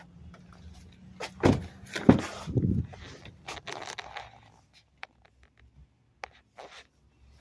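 Door and cab handling on a Ford F-250 pickup: three heavy thunks about half a second apart, then a short rustle and scattered small clicks.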